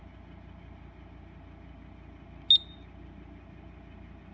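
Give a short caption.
Gemini security-system keypad beeping as its buttons are pressed, one short high beep per key press while a code is keyed in. There are five beeps.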